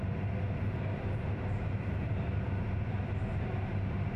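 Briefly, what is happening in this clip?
Engine of the small Wakato Maru harbour ferry running steadily underway, a constant low drone.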